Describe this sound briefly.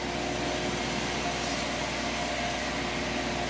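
Large vertical band sawmill running: a steady mechanical drone with a few held hum tones, while timber on the carriage is pushed through the blade.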